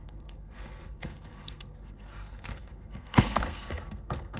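Clear plastic film being peeled off a black plastic takeaway food tray: scattered crinkling crackles, loudest in a burst about three and a half seconds in.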